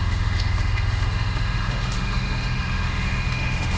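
Small electric oil-extraction pump, run off a portable jump-starter pack, pumping the engine oil out of an outboard motor with a rapid, steady pulsing.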